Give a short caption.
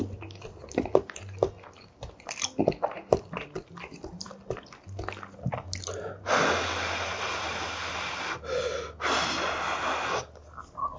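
Close-miked eating of yukgaejang: wet chewing clicks throughout, broken by several long, loud slurps of noodles and soup.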